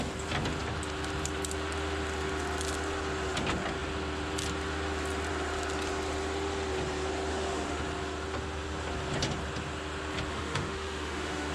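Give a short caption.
Bobcat S185 skid steer loader's diesel engine running steadily under load as it drives in.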